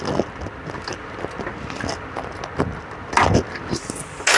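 Small handling noises as tweezers and wires are worked against a radio's plastic chassis: faint scattered clicks and rustles, with two louder short scrapes about a second apart near the end.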